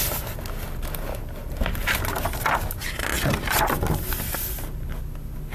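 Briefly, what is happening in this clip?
A hardcover picture book being opened and its pages turned by hand: several short bursts of paper and cover handling noise.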